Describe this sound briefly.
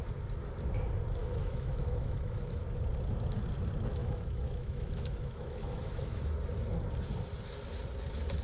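Steady wind noise on an action camera's microphone, mixed with the tyres of a Surly Cross Check bicycle rolling over pavement while riding.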